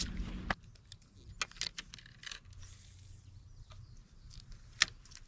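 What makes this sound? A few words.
hand washing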